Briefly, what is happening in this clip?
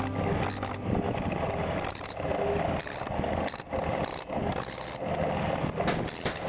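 Mini demolition excavator working, its engine running and its arm moving against broken brickwork.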